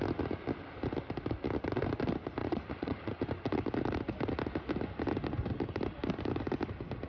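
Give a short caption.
Aerial fireworks shells bursting in quick succession.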